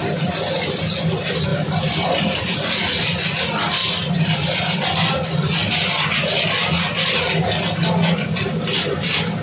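Potato pieces sizzling steadily as they fry in oil in an aluminium karahi, with a steady low hum underneath.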